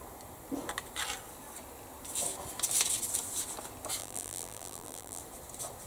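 Rustling of a paper instruction sheet as it is picked up and handled, after a couple of light knocks about half a second in as a plastic kit part is set down on the bench.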